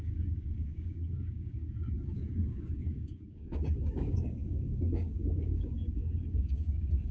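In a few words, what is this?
train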